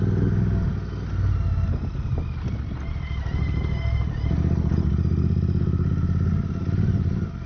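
Royal Enfield Interceptor 650's parallel-twin engine running at low revs on a rough dirt descent. The engine swells and eases with the throttle, with scattered rattles and clicks from the bike over the stones.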